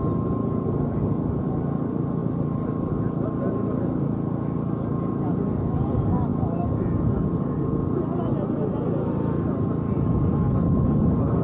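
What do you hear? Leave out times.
A crowd of men shouting and talking over one another.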